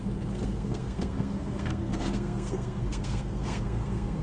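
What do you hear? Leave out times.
Game-drive vehicle's engine idling with a steady low hum, with a few faint clicks over it.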